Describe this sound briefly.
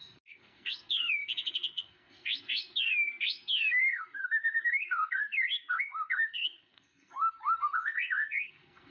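White-rumped shama singing: a long phrase of loud, clear whistled notes gliding up and down, opening with a fast trill.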